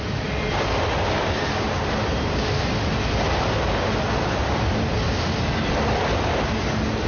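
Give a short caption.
Freight train of enclosed autorack cars rolling past close by: a loud, steady rumble and rattle of steel wheels on rail.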